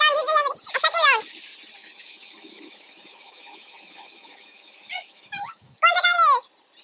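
Girls' high-pitched giggling and squealing in short bursts near the start and again about five and a half seconds in, with a faint steady hiss between.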